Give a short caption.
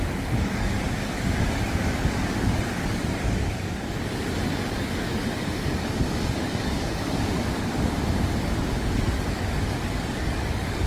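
Ocean surf: small waves breaking and washing up the sand at the water's edge in a steady wash of noise, with wind on the microphone adding a low rumble.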